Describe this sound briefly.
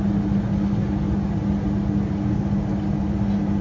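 A steady low mechanical hum with a constant low tone, like a household appliance running.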